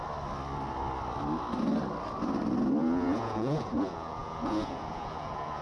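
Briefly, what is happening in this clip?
Off-road dirt bike engine ridden hard, heard from the rider's helmet, revving up and down over and over with pitch rising and falling continuously as the throttle is worked along the trail.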